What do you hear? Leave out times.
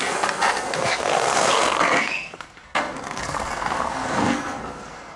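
Skateboard wheels rolling and trucks grinding on concrete, with the clatter of the board during tricks.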